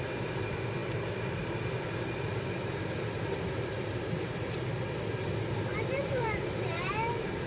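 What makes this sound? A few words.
car interior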